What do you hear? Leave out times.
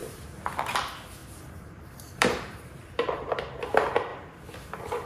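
Hard plastic hose-reel parts being handled and fitted together: scattered knocks and clicks of plastic on plastic.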